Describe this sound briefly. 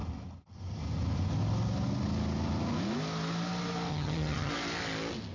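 Supercharged V8 engine of a mud race truck idling with a steady low rumble.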